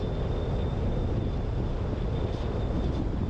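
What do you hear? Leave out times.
Wind buffeting the microphone of a roof-mounted GoPro Hero 10 on a moving car, a steady low rumble mixed with road noise from the car driving.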